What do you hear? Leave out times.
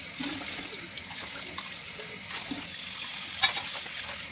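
Kitchen tap running steadily into a sink while dishes are washed by hand, with a few sharp knocks of dishware.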